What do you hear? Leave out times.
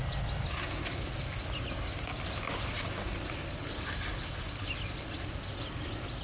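Outdoor ambience of insects chirring in a steady high drone over a low rumble.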